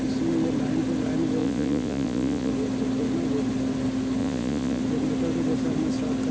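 FG Wilson diesel generator set running steadily at rated speed with no load on it: a loud, even engine hum carrying one strong steady low tone.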